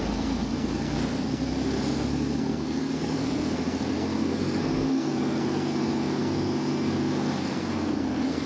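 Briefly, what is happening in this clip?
2017 Detroit Diesel DD15 inline-six diesel engine running on a test run, idling steadily.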